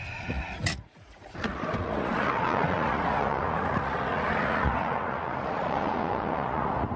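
Traffic on a main road rushing past, a steady noise that swells towards the middle and eases near the end.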